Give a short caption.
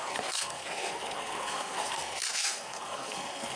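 Porcupine rattling its raised quills in short, sharp clattering bursts several times over a steady hiss: a defensive warning display against an attacking leopard.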